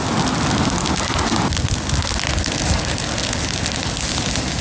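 A bonfire of dry grass and brushwood burning, with many sharp crackles and pops over a steady noise of the flames.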